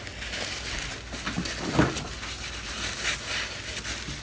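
Paper towel rustling and crinkling as a plastic measuring spoon is wiped with it, with one light knock about two seconds in.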